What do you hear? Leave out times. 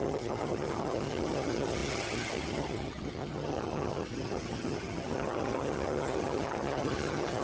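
Sea surf breaking and washing up the beach, swelling and easing, with a couple of brief hissing washes. Wind buffets the microphone throughout.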